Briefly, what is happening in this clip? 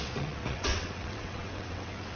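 Chopsticks and spoons clicking and tapping against ceramic bowls during a meal, in about half a dozen scattered light knocks over a low steady hum.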